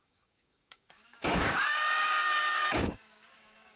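Whir of the remote-control BMW i8 model's doors closing: a steady motor sound about a second and a half long, starting and ending with a thunk.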